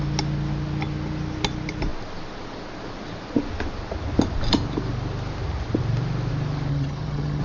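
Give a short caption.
Workshop handling sounds: scattered light clinks and taps of metal tools and parts, typical of hands-on small-engine repair. They sit over a low steady hum.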